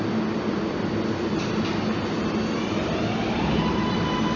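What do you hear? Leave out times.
Kawasaki R142A subway train pulling out of the station and accelerating. Its electric propulsion gives a whine that steps up and rises in pitch over the rumble of the wheels on the rails.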